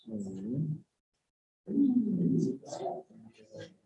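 An indistinct, low human voice murmuring in two stretches, a short one and then a longer one, with no clear words.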